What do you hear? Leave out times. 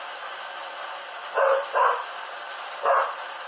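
A dog barking in short bursts.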